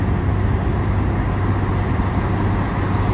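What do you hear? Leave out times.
Polish SA105 diesel railbus pulling into the platform.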